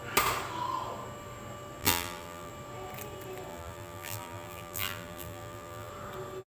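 An egg knocked against the rim of a blender jar to crack it: two sharp knocks, the second the louder, then a few lighter clicks as the shell is handled over the jar.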